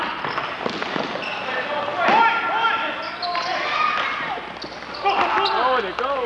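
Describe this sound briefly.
Indoor ball hockey play: indistinct shouting and talk from players and onlookers.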